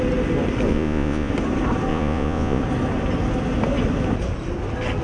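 Outdoor crowd ambience: a steady low rumble with murmuring voices and a faint held tone that fades about four seconds in.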